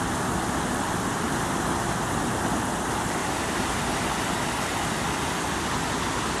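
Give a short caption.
Steady outdoor rushing noise with no distinct events.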